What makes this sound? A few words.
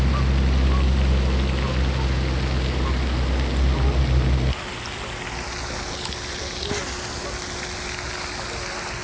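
fountain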